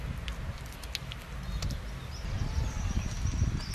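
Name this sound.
rooster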